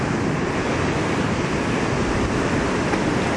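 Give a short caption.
A loud, steady rushing noise with no pitch or rhythm.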